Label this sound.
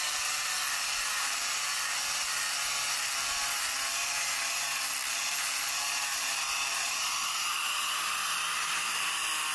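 rotary tool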